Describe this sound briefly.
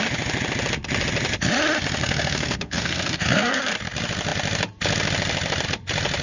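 Impact wrench hammering UTV wheel lug nuts tight. It goes in about six rapid rattling bursts with short gaps.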